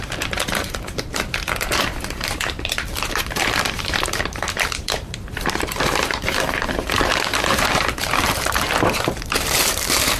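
Clear LDPE plastic bags crinkling and crackling as hands unwrap a bagged power adapter and its cord: an unbroken run of irregular sharp crackles.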